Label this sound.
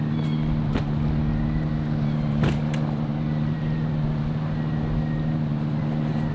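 engine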